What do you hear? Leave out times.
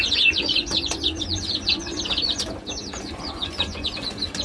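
A crowd of ducklings and chicks peeping nonstop while feeding: a dense stream of rapid, high, falling chirps, many birds calling at once.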